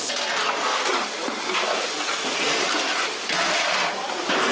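Clatter of steel cooking pots and lids, with a few sharp knocks over a steady background of kitchen noise.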